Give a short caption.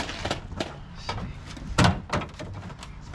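Plastic interior trim being pulled off a Ford Crown Victoria and handled: a series of sharp knocks and snaps.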